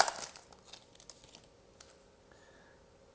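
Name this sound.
card pack wrapper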